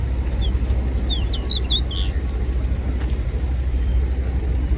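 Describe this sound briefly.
Steady low rumble of road traffic under a flock of feral pigeons, with soft wing flaps as pigeons take off and land.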